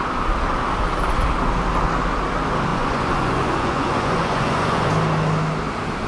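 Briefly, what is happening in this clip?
Tram running along its tracks.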